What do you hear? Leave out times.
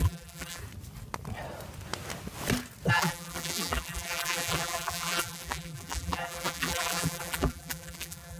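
Fiskars hatchet chopping and splitting small branches into kindling on a log: irregular sharp knocks, a few strokes at a time, with wood tearing apart and rustling between strokes.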